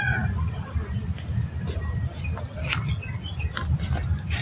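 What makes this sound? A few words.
rooster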